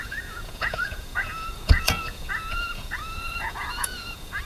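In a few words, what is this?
animals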